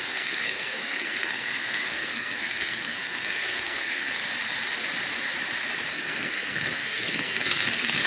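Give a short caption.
N gauge model train, a JNR 485-series limited express, running along the track with a steady hiss-like rolling noise of wheels and motor.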